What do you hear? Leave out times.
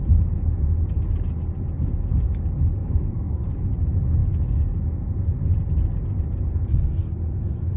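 Car driving slowly, heard from inside the cabin: a steady low rumble of road and engine noise, with occasional light clicks and knocks.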